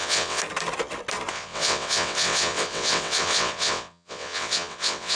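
Typewriter keys clacking in a quick, uneven run of keystrokes, several a second, with a short break about four seconds in before the typing resumes more softly.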